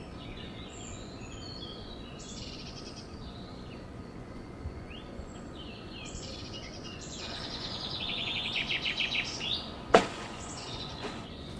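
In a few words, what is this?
songbird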